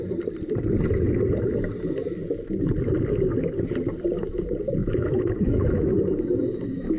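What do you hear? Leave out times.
Muffled rushing and gurgling of water heard underwater, a dense low churning noise that rises and falls, with scattered faint clicks.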